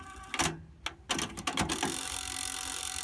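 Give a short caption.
Technics RS-TR232 cassette deck transport being worked: sharp mechanical clicks as the stop, rewind and fast-forward buttons are pressed and the mechanism engages.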